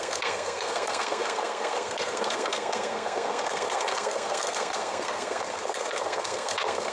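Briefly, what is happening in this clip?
Fireplace wood fire crackling faintly.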